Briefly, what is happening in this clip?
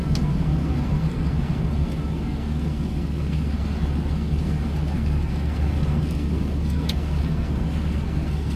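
Mazda MX-5 Miata 1.8's four-cylinder engine and its tyres on a wet road, heard from inside the cabin while driving: a steady low drone.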